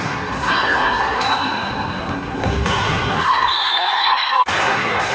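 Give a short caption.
Volleyball being struck again and again during a rally in a gym, sharp thuds of hands on the ball ringing in the hall, with players' voices calling out.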